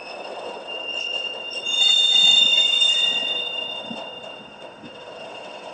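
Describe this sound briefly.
Rail retarder clamping the wheels of rolling freight wagons: a loud, shrill squeal of several high tones at once.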